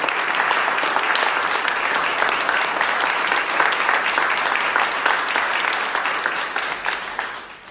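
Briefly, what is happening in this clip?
Applause from the people in a meeting room: many hands clapping.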